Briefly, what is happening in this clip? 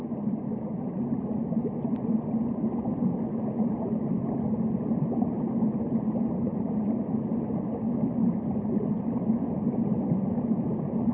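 Steady, muffled underwater noise picked up through a waterproof camera housing.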